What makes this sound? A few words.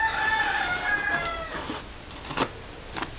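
rooster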